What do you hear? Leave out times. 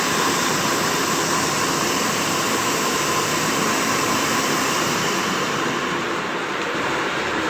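Tool-post grinder on a lathe resurfacing a clutch flywheel face: the steady hiss of the grinding wheel on the spinning metal, over the hum of the belt-driven grinder and lathe.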